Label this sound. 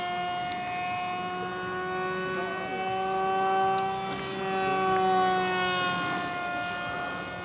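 model airplane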